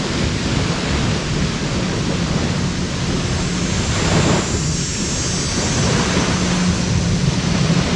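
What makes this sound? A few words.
lake waves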